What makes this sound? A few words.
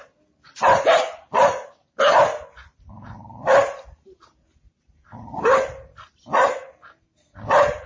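dog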